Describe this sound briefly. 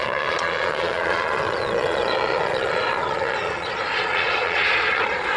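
RC model Vampire jet's turbine engine in flight: a steady rushing whine with a faint high tone.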